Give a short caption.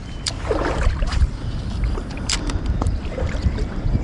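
River water lapping and moving.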